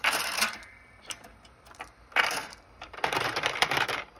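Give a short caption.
Bullets clinking and rattling against metal as a bullet feeder's rotating orientation bowl tumbles them, in about five short bursts of clatter with quieter gaps between.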